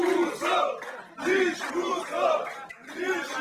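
A group of men shouting a rhythmic chant together in phrases of repeated syllables, with short breaks between phrases, about one and two and a half seconds in.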